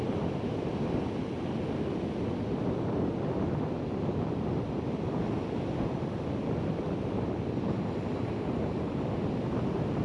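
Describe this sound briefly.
Ocean surf breaking and washing up a sandy beach, with steady wind noise on the microphone.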